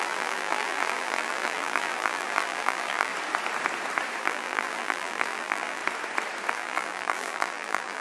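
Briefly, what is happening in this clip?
Audience applauding.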